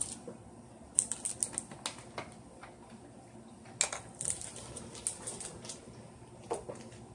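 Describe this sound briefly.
Irregular light clicks and taps in a small room.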